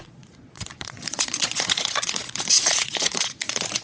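Foil wrapper of a Yu-Gi-Oh booster pack crinkling and tearing as it is opened by hand, a dense run of crackles starting about a second in.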